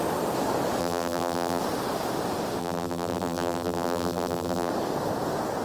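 Ocean surf washing up onto a sand beach: a steady rush of breaking waves and foam.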